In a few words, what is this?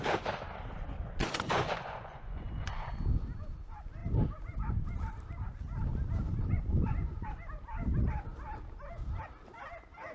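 shotgun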